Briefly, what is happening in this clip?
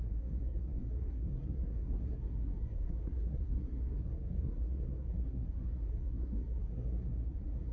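Steady low rumble inside the cabin of an Airbus A320 taxiing after landing, its engines at taxi idle.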